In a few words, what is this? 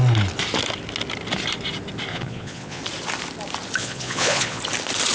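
vegetation rustling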